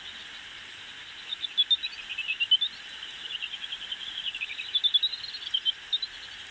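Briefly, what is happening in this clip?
Greater horseshoe bat echolocation calls heard through a bat detector: clusters of rapid warbling chirps over the detector's steady hiss.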